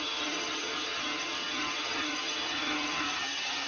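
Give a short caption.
Handheld electric power cutter running continuously as it cuts through a GRC fibre-cement board, its motor pitch wavering and dipping as the blade bites the board.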